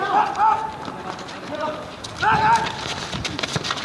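Men shouting to one another during a street football game, with running footsteps and ball kicks on hard ground. The loudest shouts come about half a second in and again about two and a half seconds in.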